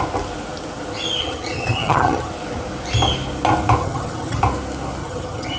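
Wooden spatula stirring chopped onions in a nonstick frying pan, knocking against the pan a handful of times. Faint high chirps are heard between the knocks.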